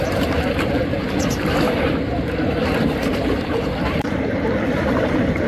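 Steady rushing of a river flowing past a bouldered bank.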